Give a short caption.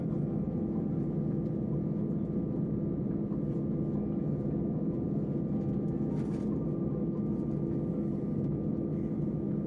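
Steady cabin drone inside an Airbus A320 on the ground, from engines at idle and the air conditioning, with two low hums and a thin higher whine held constant throughout.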